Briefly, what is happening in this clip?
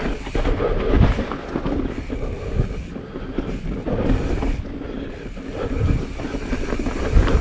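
Mountain bike rattling over rough rock, with irregular knocks and bumps as it rides over the trail's rock features.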